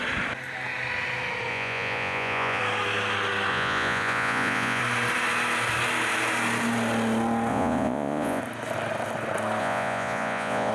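Rally car engines running hard on a tarmac stage, in a series of short clips, mainly a BMW E30 coming through. The engine note drops off the throttle partway through, then climbs steadily under acceleration before cutting off abruptly. After that another E30 pulls away with a steady engine note.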